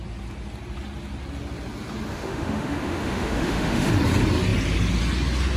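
A vehicle passing on a rain-wet road: tyre hiss on the wet asphalt swells to a peak about three and a half seconds in and then fades, over a low engine hum.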